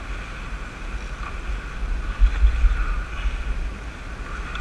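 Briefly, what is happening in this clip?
Wind buffeting the microphone in a low, uneven rumble, over the wash of sea waves breaking against jetty rocks.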